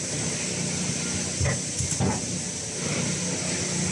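An 80-ton tilting thermoforming machine running over a steady hum and hiss while it makes PP cups. About two seconds in comes one pair of short thumps with a hiss of air, about half a second apart, as the machine works through its forming cycle.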